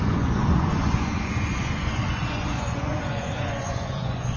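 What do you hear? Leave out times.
DJI Mavic Pro quadcopter on its original 8330 folding propellers flying a sport-mode pass, its propeller hum slowly fading as it moves away.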